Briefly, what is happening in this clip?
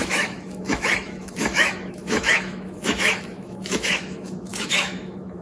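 Kitchen knife slicing spinach leaves into thin strips on a cutting board.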